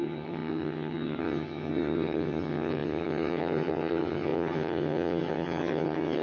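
Engine of a CC201 (GE U18C) diesel-electric locomotive running as it moves during shunting, a steady rumble that grows louder as it draws nearer.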